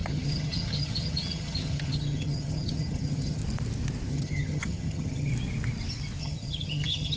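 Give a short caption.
Outdoor ambience of birds calling in short, quick series of high chirps over a steady high insect drone, with wind rumbling on the microphone for two long stretches and scattered light ticks.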